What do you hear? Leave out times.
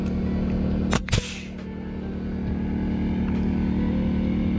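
Pneumatic framing nailer firing nails into joist lumber.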